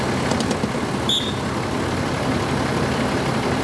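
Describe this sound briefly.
A large vehicle engine idling steadily.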